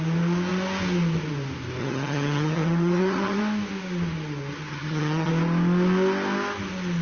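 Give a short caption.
Honda K20A four-cylinder engine in a Civic hatchback on a chassis dyno, breathing through a 3-inch exhaust with a Magnaflow muffler.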